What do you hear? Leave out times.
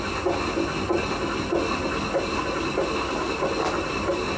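Model vertical steam engine running slowly on steam.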